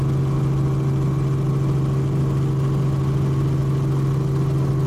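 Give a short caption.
Tour helicopter in flight: a loud, steady drone with a strong low hum and fainter higher tones, unchanging in pitch and level.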